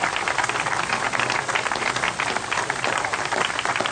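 Crowd clapping in irregular scattered claps, with faint voices murmuring underneath.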